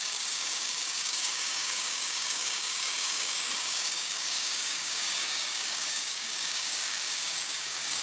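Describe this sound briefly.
Stick welding arcs on a steel pipe joint: cellulosic electrodes burning with a steady hiss, two welders working the joint at once.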